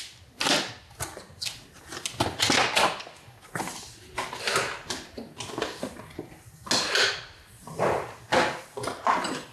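A run of irregular clicks, taps and scuffs, a dozen or so short sounds a fraction of a second to half a second apart: hands handling tools and parts at a workbench.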